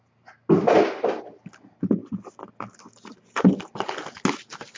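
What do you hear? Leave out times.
Hands handling a cardboard trading-card box and foil-wrapped packs: irregular crinkling, rustling and light knocks of foil and cardboard in short bursts.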